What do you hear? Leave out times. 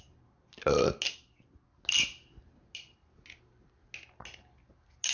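Aluminium balisong trainer being flipped.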